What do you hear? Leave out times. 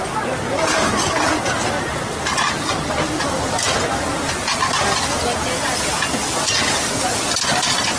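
Metal spatulas clacking and scraping on a flat-top griddle of meat.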